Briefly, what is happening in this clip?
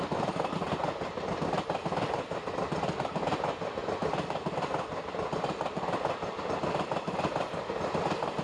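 Passenger express train running past at speed close by, its coach wheels clattering rhythmically over the rail joints.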